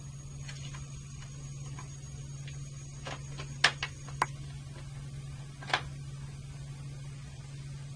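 A handful of sharp small clicks and taps, about five, bunched around the middle, as the circuit breaker's secondary mounting bracket is handled and set back in place, over a steady low hum.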